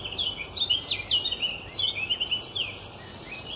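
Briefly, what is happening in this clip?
Many small birds chirping and twittering in a faint, busy chorus, the high chirps coming in clusters over a quiet outdoor background.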